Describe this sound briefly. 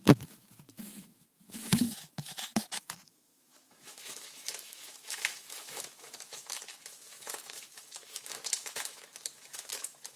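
Plastic mailing bag crinkling and rustling as it is handled and torn open.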